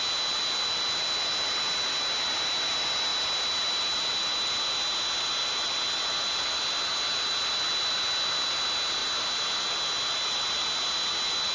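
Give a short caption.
CNC router spindle running at high speed with a steady, high-pitched whine as its bit mills a foam block, carving out a sphere.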